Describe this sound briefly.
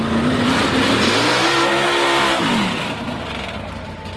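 Mega mud truck engines revving hard, pitch climbing and dropping over and over as the trucks throttle through the course.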